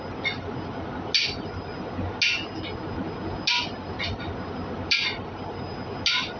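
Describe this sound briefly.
Hammer blows on a steel seat driver, driving a new exhaust valve seat into its bore in a cylinder head.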